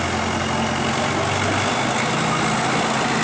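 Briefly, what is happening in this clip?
Diesel engine of a small crawler dozer running at a steady pitch that shifts up and down a few times.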